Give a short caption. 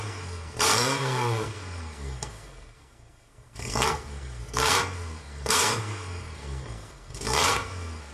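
Mazda 323 engine revved through its exhaust in repeated sharp throttle blips. The revs fall back toward idle after each blip.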